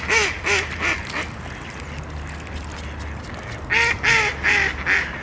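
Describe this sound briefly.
Waterfowl calling: a few faint single calls.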